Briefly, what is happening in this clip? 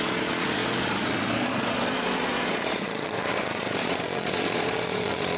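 1955 Sears Craftsman rotary lawnmower's 1.5 hp two-cycle Power Products engine running under load as it cuts thick, overgrown grass, its speed sagging and picking up again a few times.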